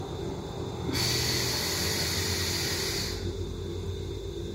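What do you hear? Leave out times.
A man breathing audibly through one nostril in alternate-nostril breathing (anulom vilom pranayama).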